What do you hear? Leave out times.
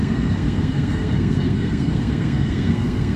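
Steady drone inside the cabin of an ATR 72-600 twin turboprop, its Pratt & Whitney PW127 engines and propellers running on descent toward landing, with a steady hum held underneath.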